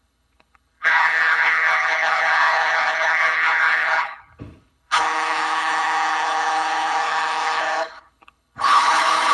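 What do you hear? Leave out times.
Recorded steam whistle sounds played through a small dual sugar-cube speaker, driven by an Adafruit Audio FX Mini soundboard and a 2.5 W mono amp.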